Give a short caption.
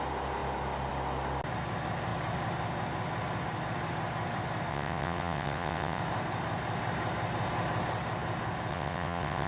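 Diesel railcars idling with a steady engine hum. The sound changes abruptly a few times.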